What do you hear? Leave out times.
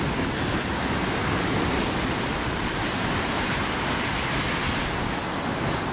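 Surf washing against a rocky shore, a steady rushing noise, with wind buffeting the microphone.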